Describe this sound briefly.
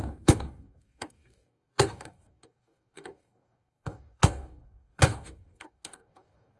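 Hammer striking a flat screwdriver set against the fuel pump lock ring of a 2004 Infiniti QX56, tapping the ring around to seat and lock it.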